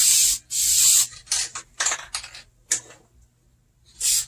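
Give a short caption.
Aerosol can of Dupli-Color vinyl and fabric paint spraying in many short hissing bursts.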